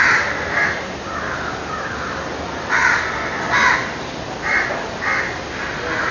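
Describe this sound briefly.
Crows cawing: a dozen or so short, harsh caws at irregular intervals.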